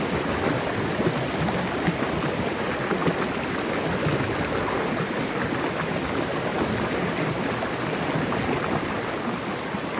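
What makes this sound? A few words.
stream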